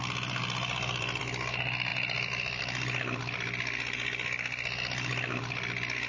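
Boat's Mitsubishi 4D31 four-cylinder diesel engine running steadily under way, a constant low drone. The sound drops out for a moment near the end.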